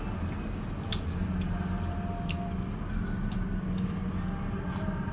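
Steady low hum with a few faint, crisp clicks scattered through it, from crunchy rose apple and mango being bitten and chewed.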